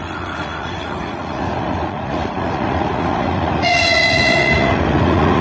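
Four-section 2ES5K "Ermak" electric locomotive set hauling a freight train, approaching with a steady rumble that slowly grows louder. About four seconds in, the lead locomotive's horn sounds once for about a second, a chord of several steady tones, given by the crew as a greeting.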